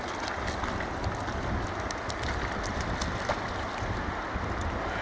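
Steady rush of a fast, shallow river running over stones, with many faint ticks scattered through it.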